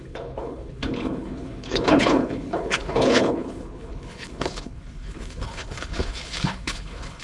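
Scattered metal clicks and knocks from hand work on a crawler loader's fuel tank fittings, mostly in the second half.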